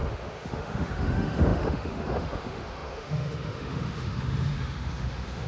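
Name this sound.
wind noise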